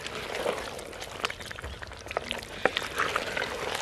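Beef head meat frying in oil in a clay pot and being stirred with a wooden spoon: a steady sizzle with many scattered sharp clicks and knocks.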